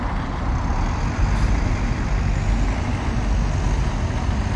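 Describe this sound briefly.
Steady road traffic: the engines and tyres of a lorry, buses and cars passing, a continuous rumble with no pauses.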